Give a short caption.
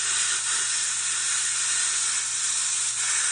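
Plasma cutter cutting steel, a steady hiss of the air-and-arc jet as it slices the ears off a rotted catalytic converter exhaust flange.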